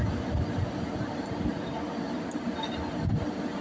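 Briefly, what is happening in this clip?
Steady drone of a ship's engines and machinery, with irregular low rumbling gusts over it.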